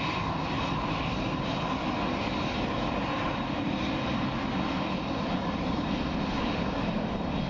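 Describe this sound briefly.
Boeing 767-300's General Electric turbofan engines running at low taxi thrust as the airliner rolls slowly past: a loud, steady jet whine over a low rumble.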